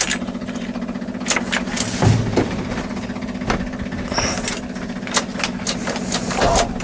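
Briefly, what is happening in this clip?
Ignition keys jingling and clicking in a 1981 Jeep J20's switch.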